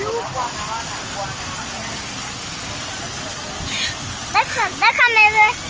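A steady rushing noise out on open water. Near the end, a high-pitched voice calls out in a few quick rising and wavering sounds, the loudest part.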